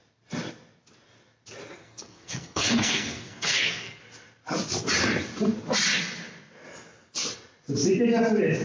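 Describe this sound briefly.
A karateka's short, sharp, hissing exhalations and grunts in quick clusters, breathing out with each strike while shadowing combinations.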